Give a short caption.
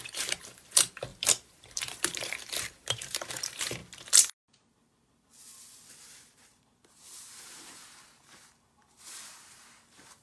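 Crunchy foam-bead slime being pressed and kneaded by hand: a dense run of crisp crackles and pops.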